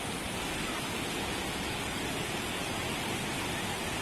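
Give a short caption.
Multi-tier waterfall pouring over rock faces and splashing into a rocky pool.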